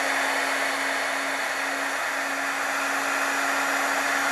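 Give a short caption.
Electric heat gun running steadily, its fan giving an even rush of air over a low hum, while it shrinks heat-shrink tubing over a cable.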